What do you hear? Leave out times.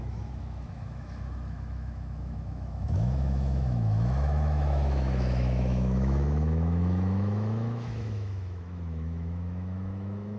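Modified cars accelerating away one after another, engines and exhausts revving. The pitch climbs and drops back at each gear change.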